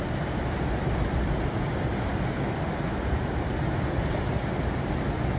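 Ocean surf breaking and washing ashore in a steady roar of waves, with wind buffeting the microphone.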